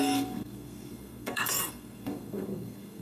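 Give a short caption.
A metal spoon stirs walnut kernels in a stainless steel pan, clinking and scraping against the pan at irregular intervals.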